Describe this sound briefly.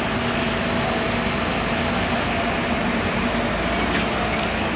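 Street traffic: motor vehicle engines running steadily with road noise.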